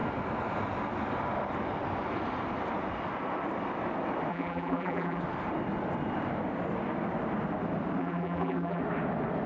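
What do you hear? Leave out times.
Jet airliner engines, a loud, steady noise.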